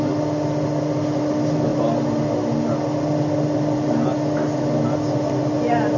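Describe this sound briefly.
Steady hum of a Tinius Olsen universal testing machine's drive as it holds a steel coupon under tension, with one clear constant tone.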